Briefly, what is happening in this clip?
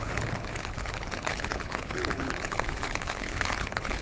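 Rain falling on a wet street: a steady hiss with many small drop ticks, over a low rumble of city background.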